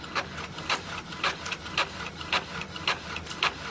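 Epson EcoTank ET-2700 inkjet printer printing a text page: a steady low mechanical hum with regular clicks about twice a second as the print head makes its passes and the paper advances.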